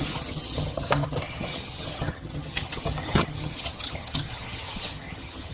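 Light scattered taps, scrapes and rustles of plastic toy dragon figures being handled and moved about on a wooden floor and a desk.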